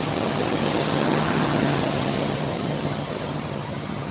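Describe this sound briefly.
Ocean surf breaking and washing up on the beach, mixed with wind buffeting the phone's microphone; the rush swells and eases.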